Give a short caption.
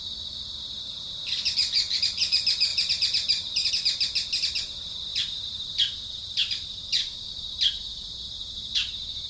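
Nature ambience.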